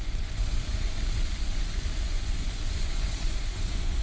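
Honda NC700X motorcycle riding at road speed, heard from the rider's camera: a steady, loud low rumble of wind buffeting the microphone mixed with the parallel-twin engine running.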